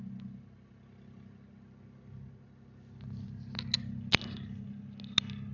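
Tractor engine running steadily at a low pitch, dropping back after about a second and coming up louder again about three seconds in. A few sharp clicks, the loudest sounds, come near the end.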